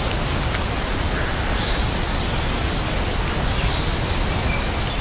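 Steady hiss of a camera-trap microphone and forest ambience, with a few faint, short, high bird chirps now and then.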